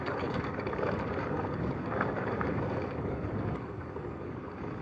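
Motorcycle coasting slowly in neutral on a broken, stony road: wind rushing over the helmet microphone and tyres rolling on rough ground, with a few light rattles.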